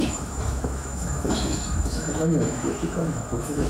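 A steady, thin high-pitched tone comes in just after the start and holds unchanged, with faint low voices murmuring beneath it.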